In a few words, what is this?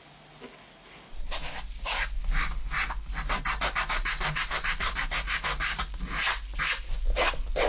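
sanding pad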